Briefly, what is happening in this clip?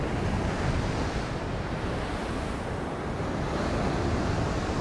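Heavy ocean surf breaking and washing against a rocky shore in a steady rushing roar that swells and eases, with wind buffeting the microphone.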